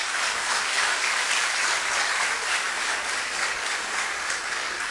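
Audience applauding, starting suddenly and holding steady, easing off slightly near the end.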